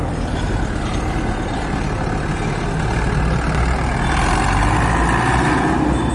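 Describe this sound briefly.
Heavy city traffic at a busy intersection: a steady rumble of car and truck engines.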